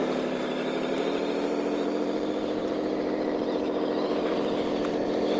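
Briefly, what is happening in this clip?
Radio-controlled scale Komatsu WA600-6 wheel loader running.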